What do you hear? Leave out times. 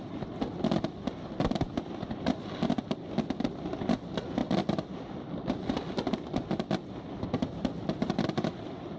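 Aerial fireworks display.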